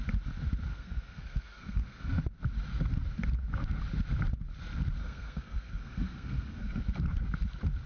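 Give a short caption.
River rapids rushing around a canoe, with wind rumble on the microphone and frequent sharp splashes.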